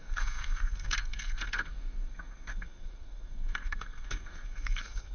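A hooked northern pike thrashing and splashing at the water's surface: bursts of crackly splashing, sharpest about a second and a half to one and a half seconds in and again from about three and a half to five seconds in.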